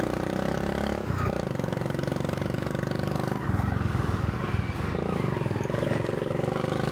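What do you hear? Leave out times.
Motorcycle engine heard from the pillion seat while riding, its note rising and falling with the throttle and dropping out briefly a few times.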